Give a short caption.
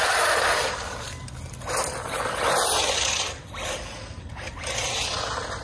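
HaiBoxing 2997A brushless RC truck driving on rough asphalt.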